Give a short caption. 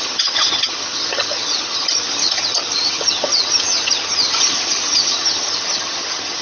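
Small wood fire crackling in a camp stove.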